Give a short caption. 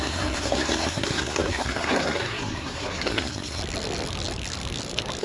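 Small waves lapping and splashing against a float tube on a lake.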